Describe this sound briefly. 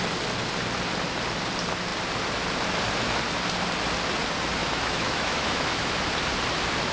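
Steady rain falling, an even hiss with no letup.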